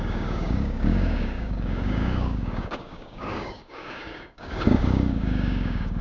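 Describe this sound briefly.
BMW R 1250 GS Adventure's boxer-twin engine, fitted with an Akrapovic exhaust, running at low revs. It cuts out several times and is restarted each time: the rider is stalling it in water while trying to find the clutch's bite point.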